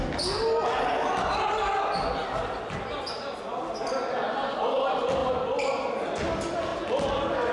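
A basketball bouncing on a wooden gym floor during play, with players' voices calling out, all echoing in a large hall.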